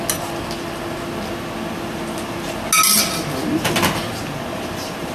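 Kitchenware clinking: one sharp, ringing clink about two and a half seconds in, then a few softer knocks, over a steady background hum.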